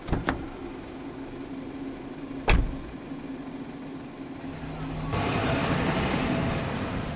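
Two short clicks, then a car door slamming shut about two and a half seconds in, on a Maruti Suzuki Ritz hatchback. The engine then swells as the car pulls away and drives off, fading toward the end.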